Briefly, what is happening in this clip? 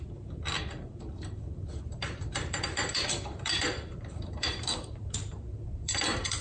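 Irregular small metallic clicks and clinks from a chrome footpeg hanger bracket being handled and fitted against a motorcycle's frame, with its bolts started by hand.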